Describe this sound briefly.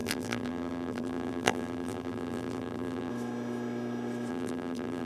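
Steady electrical hum, with a few light clicks over it.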